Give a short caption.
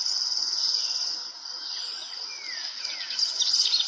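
Birds chirping over a steady high-pitched trill, cutting in suddenly.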